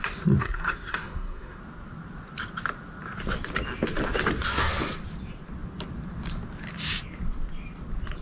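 Plastic wiring connectors and cables being handled and clipped into place on an electric scooter's frame: scattered small clicks with stretches of rustling.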